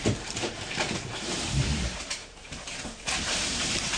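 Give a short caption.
Hands rummaging through a cardboard box of wrapped gift packages and packing filler: rustling, crinkling and light knocks.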